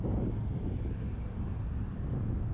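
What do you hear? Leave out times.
City street ambience: a steady rumble of passing road traffic.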